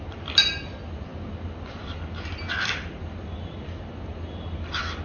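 Soft handling sounds of chopped red onion being moved from a plastic chopping board into a small dish: a short clink about half a second in, a soft scrape around three seconds in, and a faint knock near the end, over a low steady hum.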